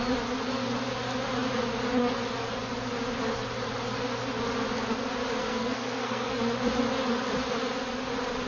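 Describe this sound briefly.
Honey bee swarm buzzing: the steady hum of many bees flying around the cluster, with a few brief louder swells.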